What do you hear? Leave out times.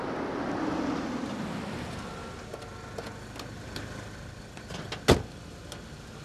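A taxi car drives up with tyre and engine noise.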